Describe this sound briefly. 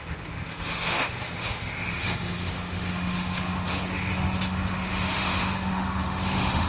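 Dry fallen leaves rustling and crunching as they are scooped up by hand and pushed into a woven plastic sack.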